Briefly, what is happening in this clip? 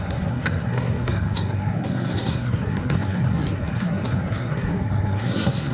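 Wire whisk stirring a thick chocolate mixture in a stainless steel bowl, making irregular scraping and clinking strokes against the metal over a steady low hum.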